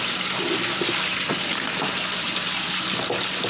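Chicken frying in vegetable oil, a steady sizzle, with a few light clicks and a loud clatter near the end.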